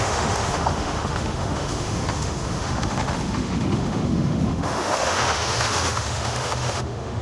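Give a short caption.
A car driving slowly on a gravel driveway: a steady rush of tyres crunching on gravel, with the engine underneath.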